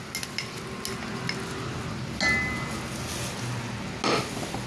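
Kitchenware being handled: a few light clicks, then two louder clinks and knocks, the first, about two seconds in, leaving a short ringing tone.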